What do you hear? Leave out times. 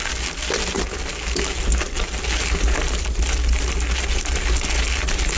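Hardtail mountain bike rolling over loose gravel and rock: tyres crunching and the frame and parts rattling, with many small clicks. It starts quiet with a few sharp clicks.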